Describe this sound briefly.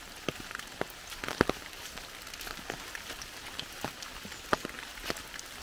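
Rain falling in a woodland: a steady soft hiss with many sharp, irregular drop ticks.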